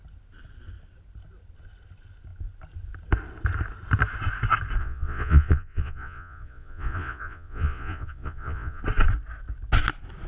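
Lake water lapping and slapping against a small boat's hull, with wind buffeting the microphone. From about three seconds in, a whirring tone comes and goes in repeated spurts, mixed with small knocks.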